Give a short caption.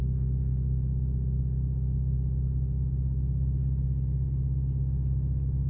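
Car engine and tyre drone heard from inside the cabin while driving, steady and low.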